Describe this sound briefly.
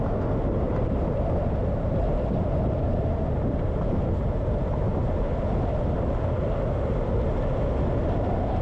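Steady wind and road noise of a car driving along, picked up by a camera mounted on the hood.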